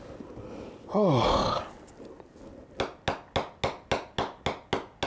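A man's long sigh, its pitch falling, about a second in. From about three seconds in comes a run of sharp, evenly spaced taps, about three or four a second.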